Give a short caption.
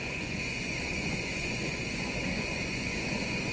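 F-35B jet engine running loud, a rushing roar with a steady high whine, while the jet hovers to land vertically.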